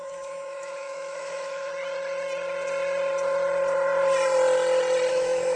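A motor vehicle engine drones steadily and grows louder as it approaches, its pitch dipping slightly a little past the middle.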